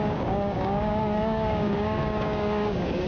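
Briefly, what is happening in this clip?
Dune buggy engine heard from the cockpit while driving on sand, its pitch rising and falling with the throttle.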